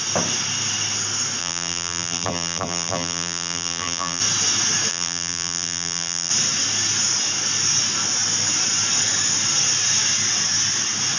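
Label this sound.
background noise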